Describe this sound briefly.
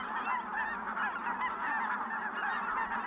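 A large flock of geese, Ross's geese among them, calling all at once in a dense, continuous chorus of overlapping high honks.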